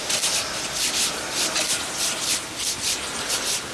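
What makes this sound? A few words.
hand rubbing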